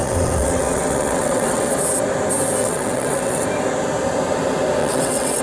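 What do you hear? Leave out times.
Dental lab micromotor handpiece running steadily with a thin cutting disc, grinding into the acrylic (PMMA) prototype teeth in repeated short rasping strokes as it sections the embrasures between them.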